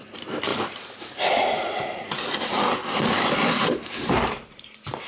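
A cardboard shipping case being handled and tipped on a table: rustling and scraping of cardboard, with one sharp thump about four seconds in.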